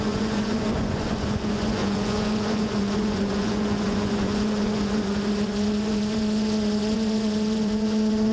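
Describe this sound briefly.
Quadcopter's electric motors and propellers whining at a steady pitch.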